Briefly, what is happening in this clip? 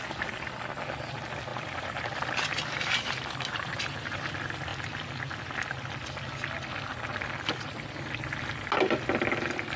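Vegetable broth bubbling in a pan of stewing tilapia on a gas stove.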